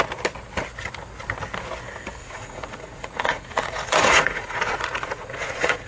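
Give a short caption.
Cardboard toy box being opened and its clear plastic insert slid out: scattered taps, rustles and crinkles.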